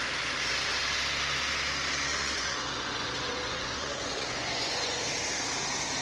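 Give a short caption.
Heavy diesel engines of the dump truck and the excavator running steadily at a work site.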